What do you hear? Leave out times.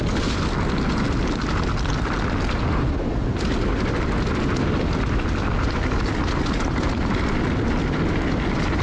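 Wind buffeting the microphone in a steady low rumble, over mountain bike tyres rolling across leaf-covered dirt singletrack, with a few short knocks and clatters from the bike over bumps.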